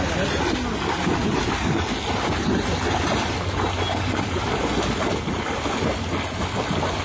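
Shallow water splashing and sloshing as several people wade through a flooded rice paddy dragging a net, with irregular splashes from their steps.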